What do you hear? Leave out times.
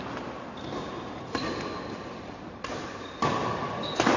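Badminton rally in a reverberant hall.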